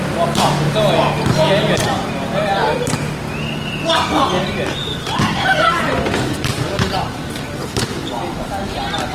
Dianxin St., Sanchong Dist., New Taipei City - Next to the basketball court
Next to the basketball court, Birds singing, Traffic Sound
Sony Hi-MD MZ-RH1 +Sony ECM-MS907